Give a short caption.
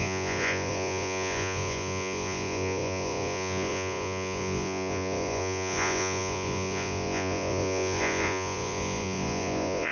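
Stand mixer motor running steadily on its lowest speed, a steady hum as it mixes flour, sugar and butter for bread dough.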